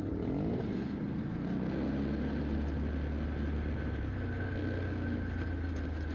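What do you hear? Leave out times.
ATV engines running the whole time, the engine note shifting up and down with the throttle as the quads ride and slow.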